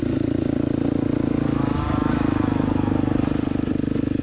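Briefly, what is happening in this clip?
A vehicle's engine running steadily while travelling along the road.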